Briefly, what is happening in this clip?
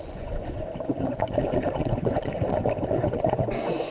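Scuba regulator breathing heard underwater through the camera housing.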